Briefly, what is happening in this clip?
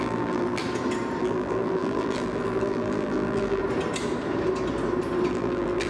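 Polyethylene pipe coiler running, its servo-driven reel turning.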